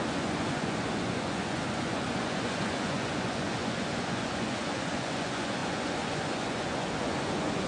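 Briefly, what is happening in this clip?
Surf washing over a rocky shore in a steady rush of water.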